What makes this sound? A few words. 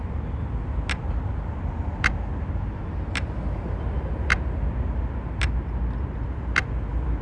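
clock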